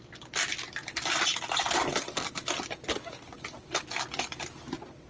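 Wrapper of a 2013 Bowman football card pack being torn open and crinkled by hand: a run of scratchy rustles and crackles that stops about a second before the end.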